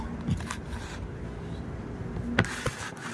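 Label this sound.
snack bag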